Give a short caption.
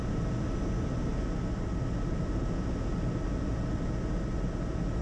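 Helicopter running steadily, heard from inside the cabin: a constant low engine and rotor drone with a thin, steady high whine over it.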